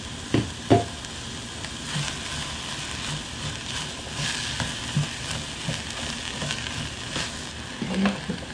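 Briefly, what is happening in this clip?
Chopped onion, green onion and king oyster mushroom sizzling steadily in oil in a hot earthenware pot (ttukbaegi) as they are sautéed. A wooden spoon scrapes and stirs them, with a few sharp clicks as it knocks against the plate and pot.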